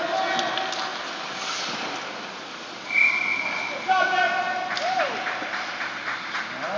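Ice hockey referee's whistle: one short, high, steady blast about three seconds in, amid shouting voices.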